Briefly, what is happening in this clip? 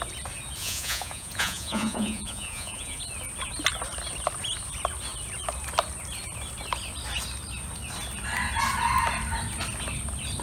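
Chickens clucking and a rooster crowing a few times, over small splashes and clicks of ducklings paddling and dabbling in a plastic basin of water, with a steady high hiss behind.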